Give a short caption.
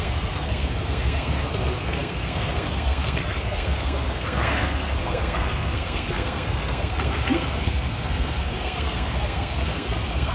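Steady rush of running water in a sea lion pool: an even, constant wash with no distinct events.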